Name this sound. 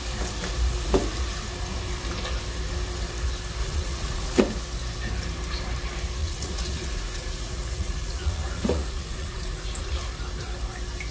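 kitchen tongs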